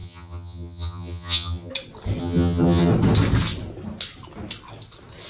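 Close-up wet eating sounds of a person eating rice and chicken soup by hand: scattered lip smacks and mouth clicks, with a louder, denser stretch of wet chewing about halfway through.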